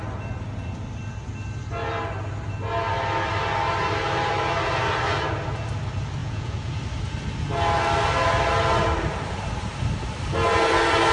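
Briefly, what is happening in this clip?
Freight train's multi-note locomotive air horn blowing a series of long blasts as it approaches a grade crossing.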